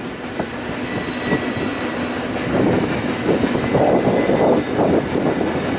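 BNSF double-stack container freight train rolling past, a steady rumble from the cars on the rails. Wind gusts buffet the microphone, swelling about two and a half to four and a half seconds in.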